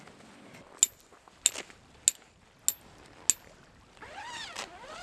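A metal tent stake being struck into gravel: five sharp metallic clinks, evenly spaced about half a second apart, then a softer sweeping sound near the end.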